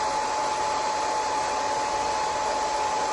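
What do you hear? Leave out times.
Hair dryer running steadily: a constant rush of blown air with a steady whine from its motor.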